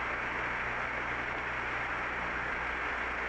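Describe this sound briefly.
Steady hiss and low hum of the Apollo 11 air-to-ground radio channel, open with nobody transmitting.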